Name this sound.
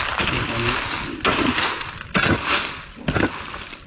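mattock digging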